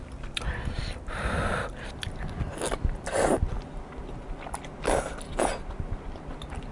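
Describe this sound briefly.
Close-up eating sounds of wide glass noodles in a thick spicy sauce: wet slurps and chewing.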